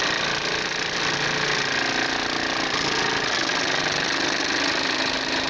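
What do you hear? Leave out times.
Wilesco D-5 miniature steam engine running steadily on its own, its small oscillating cylinder chuffing and hissing steam as it turns the flywheel.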